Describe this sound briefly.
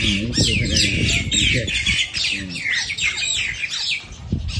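Common mynas squawking and screeching harshly and almost without pause as they fight.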